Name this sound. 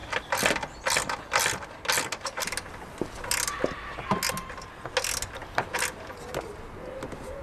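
ratchet wrench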